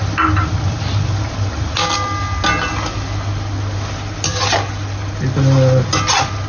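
A cooking utensil stirring long beans into a pan of sambal godok in coconut-milk gravy. It scrapes and knocks against the pan several times with short metallic rings, over a steady low hum.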